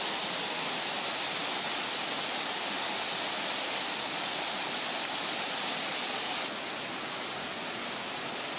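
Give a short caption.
Rushing water of a tiered waterfall cascading into pools: an even, steady rush.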